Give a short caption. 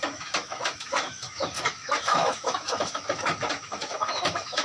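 Native village chickens (ayam kampung) clucking softly while pecking at grain on a dirt floor.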